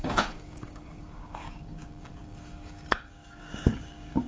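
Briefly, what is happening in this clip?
Scattered knocks and clinks of metal being handled as a milling vise is shifted and turned on the mill table.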